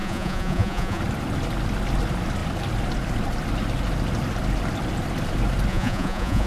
Povilai, Lithuania, the flow
Water running from one pond to other